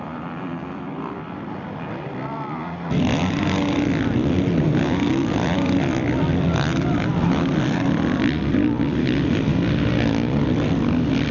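Motocross race bikes' engines revving hard as riders race and jump on the dirt track, growing much louder about three and a half seconds in as the bikes come close.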